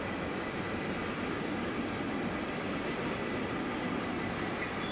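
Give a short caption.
Container freight train's loaded flat wagons rolling past at steady speed: a continuous rumble of steel wheels on the rails.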